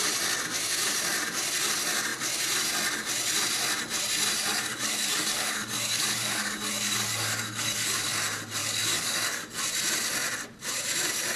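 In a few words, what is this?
wind-up toy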